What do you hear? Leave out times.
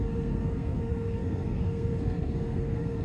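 Airbus A319 cabin noise on short final and landing: steady engine and airflow noise with a held engine tone.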